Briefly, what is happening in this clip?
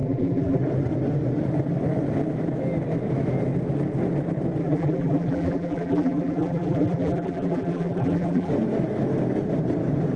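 Small roller coaster train running along its steel track, a steady loud rumble of wheels and running gear that holds without a break.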